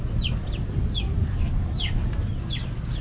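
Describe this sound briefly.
Chicks peeping: a run of short, high chirps, each falling in pitch, spaced irregularly, over a steady low rumble.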